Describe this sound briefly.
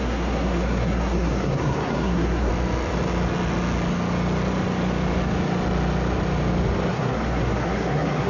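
Two Briggs & Stratton P3000 inverter generators running together in parallel, powering a camper's air conditioner.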